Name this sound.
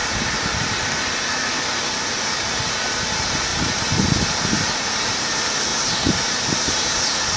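ambience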